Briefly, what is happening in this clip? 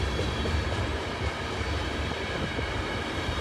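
Freight train cars rolling past close by: a steady rumble of wheels on rail.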